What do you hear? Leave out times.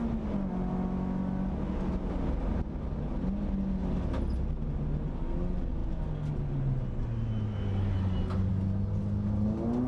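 Peugeot 206 S16's 2.0-litre 16-valve four-cylinder engine under hard driving, heard from inside the cabin.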